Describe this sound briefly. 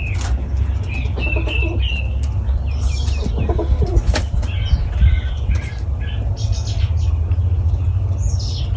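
Domestic pigeons cooing as they feed.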